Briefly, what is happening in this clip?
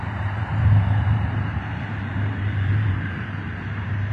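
Steady hiss and rumble of highway traffic as cars drive past.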